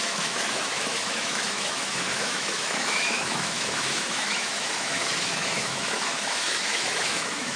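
Steady rushing and trickling of moving water in the pool where an Amur tiger is swimming.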